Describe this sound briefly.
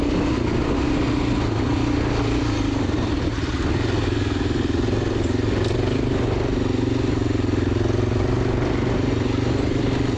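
Enduro motorcycle engine running steadily while being ridden.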